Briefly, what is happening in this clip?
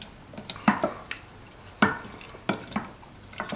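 Wooden spoon stirring thick fruit compote in a small saucepan, with irregular clicks and knocks of the spoon against the pan over a steady hiss of the simmering fruit.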